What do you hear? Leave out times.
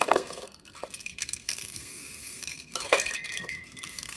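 Aerosol spray paint cans hissing in bursts onto a canvas, with paper stencils and newspaper rubbing and scraping against the surface. A few short knocks from handling stand out above the hiss.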